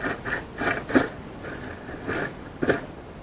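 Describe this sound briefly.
Gray squirrel foraging in dry leaf litter close by.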